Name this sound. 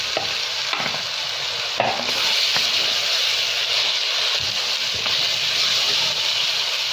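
frying food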